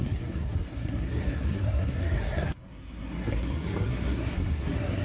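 Street traffic noise with a low rumble, dropping suddenly about halfway through and then building back up.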